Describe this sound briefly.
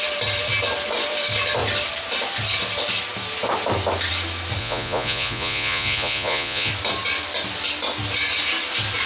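Ginger slices sizzling in a little hot oil in a wok. A metal ladle scrapes and taps against the wok again and again as they are stirred.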